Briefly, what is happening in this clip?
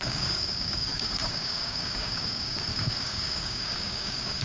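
Footsteps on leaf litter and twigs, with a few sharp snaps, over a steady high-pitched insect chorus.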